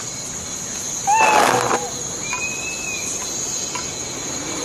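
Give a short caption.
Steady high chirring of insects, like crickets.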